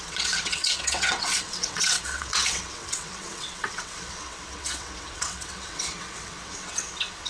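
Milk trickling in a thin stream from a squeezed plastic milk packet into a steel bowl of milk, faint dripping and splashing with scattered small crackles from the plastic packet in the hand.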